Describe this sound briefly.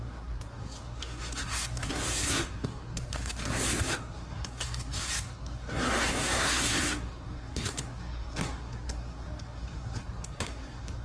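Sponges loaded with a thick, fluffy soap and baking-soda paste being squeezed and rubbed.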